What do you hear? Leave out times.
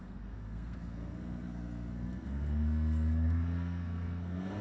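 A truck's diesel engine pulling hard through the gears, heard from inside the cab. The pitch climbs in each gear and falls back at each of about six shifts, with a brief lull as the clutch goes in.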